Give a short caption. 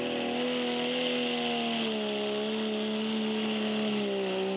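Turbocharged diesel pickup pulling a sled at full throttle, its engine held at high, steady revs with a high turbo whistle over it.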